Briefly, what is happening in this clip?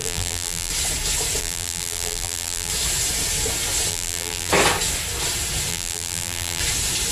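Kitchen tap running steadily into the sink while something is rinsed under it, with a couple of brief knocks.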